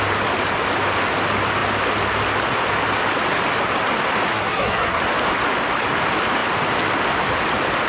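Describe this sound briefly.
River water running over rocks, a steady even rushing.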